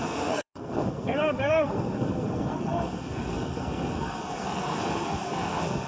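Water gushing out of a row of large outlet pipes into a canal: a steady rush of falling, churning water. It cuts out abruptly for a moment about 0.4 s in, and a few voices call out over it soon after.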